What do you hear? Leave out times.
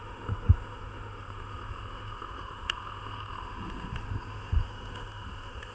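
Underwater ambience picked up by a camera in its waterproof housing: a steady low rumble with a faint steady hum over it, broken by a few dull knocks.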